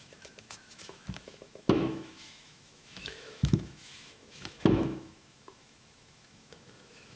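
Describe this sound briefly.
A few knocks and thuds.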